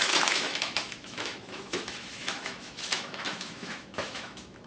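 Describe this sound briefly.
Thin protective plastic wrap being pulled off a laptop, crinkling and rustling in several bursts.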